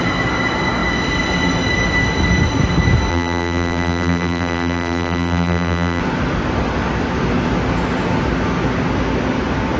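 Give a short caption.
Kaohsiung MRT train pulling into an elevated station and slowing to a stop.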